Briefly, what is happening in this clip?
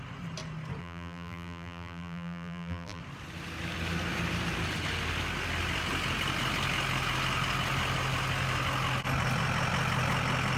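Tow truck's engine running steadily.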